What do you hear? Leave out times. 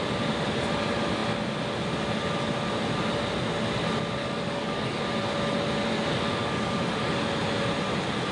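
Cabin noise of an Embraer 170 airliner on final approach with flaps extended: a steady rush of airflow and the hum of its GE CF34 turbofan engines, with a few steady whining tones held throughout.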